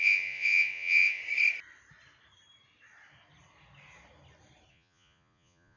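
A cricket chirring: one steady high-pitched tone that swells about twice a second, then stops abruptly about one and a half seconds in. Only faint background sound follows.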